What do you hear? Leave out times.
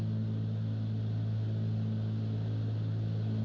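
Vertical wind tunnel for indoor skydiving.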